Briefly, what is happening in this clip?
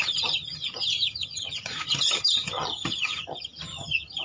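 Chickens calling.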